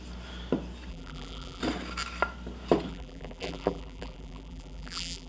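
Light wooden knocks and clicks as two slotted wooden pieces are fitted together and handled, several in quick succession between about a half and three and a half seconds in, then a brief rubbing scrape near the end.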